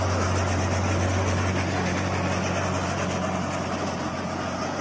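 Diesel-powered trenching machine digging, its engine running steadily with a deep, constant drone under a continuous noisy wash.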